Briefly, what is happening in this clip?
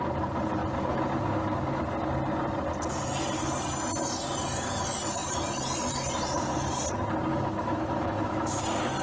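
Dick SM-111 electric knife sharpening machine running with a steady motor hum while a knife blade is ground against its wheel.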